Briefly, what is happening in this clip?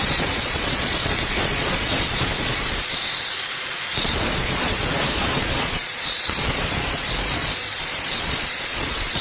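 Angle grinder sharpening the teeth of a steel band saw blade.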